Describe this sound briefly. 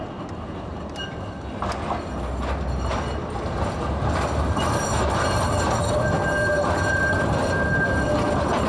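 Tram approaching and passing close by, rumbling on the rails.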